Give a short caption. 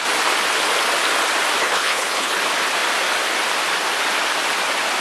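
Shallow mountain stream flowing over rocks and pebbles, a steady rushing and babbling.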